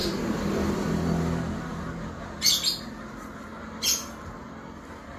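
Two short, high bird calls about a second and a half apart.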